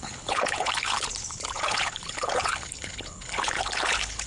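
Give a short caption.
Water splashing and sloshing in short, irregular bursts, with brief pauses between them.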